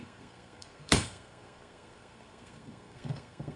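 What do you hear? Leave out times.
Scattered sharp clicks and snaps of pliers working on a scooter's lithium-ion battery pack as its parts are taken off one by one.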